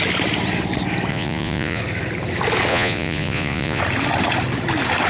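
Shallow muddy water sloshing and splashing as several people wade and grope through it by hand, over a steady low rumble.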